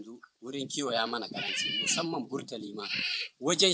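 A man speaking in a local language, with a long quavering bleat from sheep or goats through the middle.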